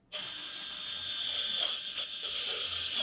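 Powered surgical drill driving a 7 mm cannulated reamer over a guide wire through the fibular head. A steady high-pitched whir with hiss starts about three-quarters of half a second in.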